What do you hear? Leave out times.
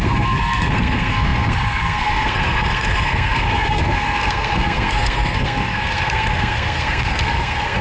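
Road bike rolling along at speed, heard from a camera mounted on the handlebars: steady wind and tyre rumble with mechanical rattle and ticking from the bike.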